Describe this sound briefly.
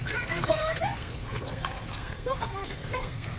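Children's voices chattering and calling at a distance, with faint squelching steps through wet paddy mud.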